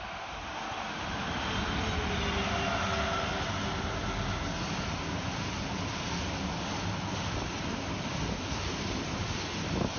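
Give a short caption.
Class 218 V12 diesel-hydraulic locomotive approaching and passing below.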